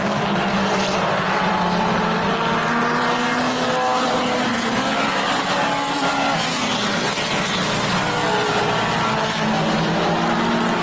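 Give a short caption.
Mini stock race cars' four-cylinder engines running at racing speed as the cars lap the oval, several engine notes overlapping and rising and falling in pitch as they go through the turns and down the straights.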